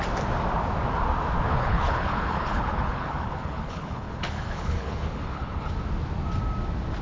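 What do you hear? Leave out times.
Road traffic noise and wind rumble on the microphone of a camera riding along on a bicycle.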